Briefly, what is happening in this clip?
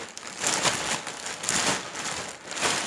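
Plastic packaging crinkling and rustling as hands pull open a plastic mailer bag and handle the clear plastic bag inside.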